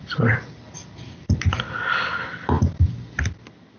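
Scattered sharp clicks, coming in close pairs in the second half, with brief faint murmurs, picked up by an open microphone on a video call. The sound drops to dead silence between them.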